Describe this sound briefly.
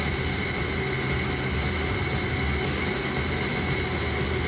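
Steady drone of running chiller-plant machinery: a low hum with a high, steady whine above it.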